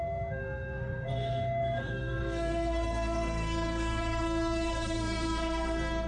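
Level-crossing warning alarm sounding two alternating tones. About one and a half seconds in, an approaching train's locomotive horn starts a long, continuous blast of several notes at once over the low rumble of the train.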